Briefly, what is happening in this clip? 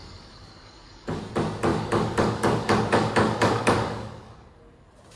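Small hammer tapping a nail into a wooden door frame.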